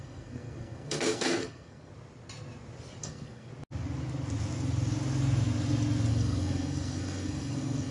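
Murukku deep-frying in hot oil in a steel kadai, with a short metallic clatter about a second in. After a sudden cut about three and a half seconds in, fresh dough is pressed into the oil and a louder, steady low rush with sizzling sets in.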